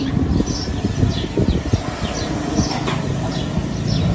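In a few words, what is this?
chirping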